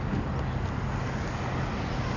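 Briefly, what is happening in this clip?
Steady low hum of an idling vehicle engine, with a few faint light clicks.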